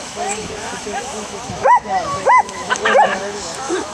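Small dog barking three times in quick succession, starting about two seconds in, with voices murmuring in the background.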